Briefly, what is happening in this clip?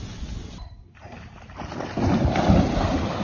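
Raw ribeye steak sizzling on a hot grill, a steady hiss.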